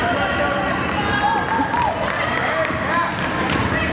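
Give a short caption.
Basketball game on a hardwood gym floor: the ball bouncing, sneakers squeaking in short high chirps, and players and onlookers calling out, all echoing in the hall.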